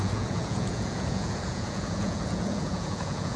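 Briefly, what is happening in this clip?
Soft footsteps and rustling in grass and dry leaves as a person walks with leashed dogs, with scattered light clicks.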